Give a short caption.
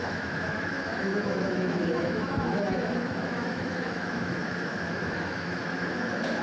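Marker writing on a whiteboard in faint strokes over a steady room hum.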